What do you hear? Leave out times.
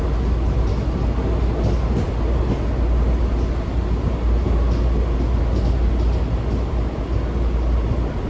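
Washington Metro railcar running at speed, heard from inside the car: a steady low rumble of the wheels and running gear on the track.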